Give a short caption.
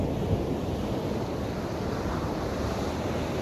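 Ocean surf breaking and washing up the beach, a swelling and ebbing rush of water, with wind buffeting the microphone.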